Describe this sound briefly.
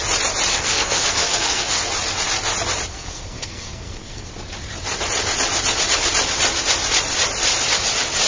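Long-handled stiff-bristled scrub brush scrubbing a wet, foam-covered carpet: steady scrubbing strokes.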